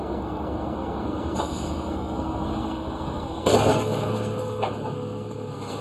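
Diesel excavators running at a scrap-metal yard, with a steady engine hum and scrap rattling. A loud clatter of metal comes about three and a half seconds in, and a smaller knock follows a second later.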